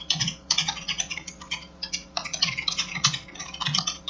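Typing on a computer keyboard: a quick, irregular run of key clicks with short pauses between bursts.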